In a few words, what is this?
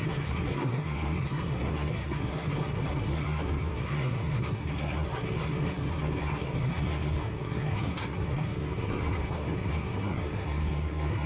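locomotive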